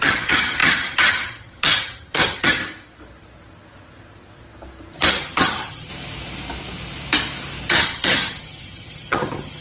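A mallet striking wood in sharp knocks, in irregular groups: four quick blows, three more, then a pair about five seconds in, another pair around eight seconds and a single one near the end.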